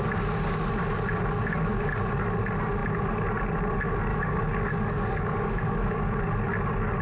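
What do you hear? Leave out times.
Steady rumble of wind and road vibration on a bicycle-mounted action camera as the bike rolls along an asphalt road. Over it, several cars pass in the first two-thirds, each a brief rising and fading hiss.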